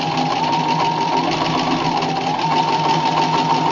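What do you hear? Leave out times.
Sewing machine running fast for free-motion embroidery.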